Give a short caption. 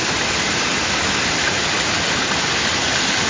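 Small waterfall trickling and splashing down a rock face into a rocky streambed: a steady rush of water.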